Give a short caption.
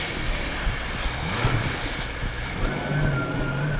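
Jet ski (Sea-Doo personal watercraft) running at speed, with water spray and wind rushing over the microphone.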